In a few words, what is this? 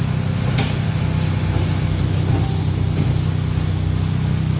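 car engine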